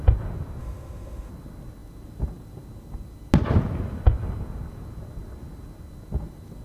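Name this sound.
fireworks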